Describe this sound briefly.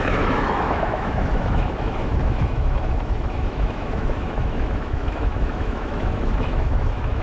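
Wind buffeting a GoPro's microphone while riding an e-bike along a trail: a steady low rush with a few brief swells.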